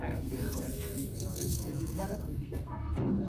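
Playing cards sliding and being shifted across a tabletop by hand, with a single thump about three seconds in. Voices talk in the background throughout.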